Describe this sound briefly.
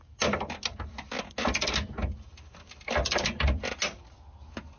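Torque wrench ratcheting while tightening the hitch's mounting bolts: a run of sharp metallic clicks, irregularly spaced, some in quick clusters.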